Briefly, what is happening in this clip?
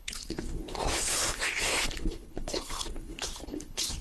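Close-miked eating sounds: biting and chewing a red velvet Swiss roll with whipped cream. A dense run of short, crackly, wet mouth clicks and smacks.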